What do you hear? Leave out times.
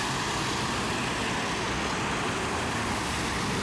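Cars driving through deep floodwater on a street, their tyres churning and spraying water with a steady rush of splashing, the engines running underneath.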